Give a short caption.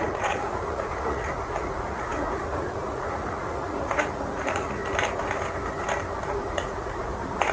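Plastic 3x3 speed cube turned quickly by hand, its layers clicking and clacking in irregular runs.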